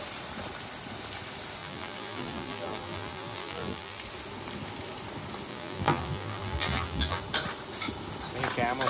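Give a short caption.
Fried rice being stir-fried in a wok: a steady sizzle with a metal spatula scraping and clanking against the pan.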